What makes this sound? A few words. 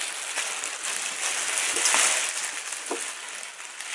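plastic bag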